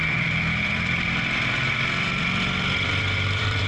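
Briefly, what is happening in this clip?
Duramax turbo-diesel pickup's exhaust from an axle-dump pipe while driving, heard close under the truck, the engine note stepping up and down in pitch as it pulls and eases off, over road and wind noise.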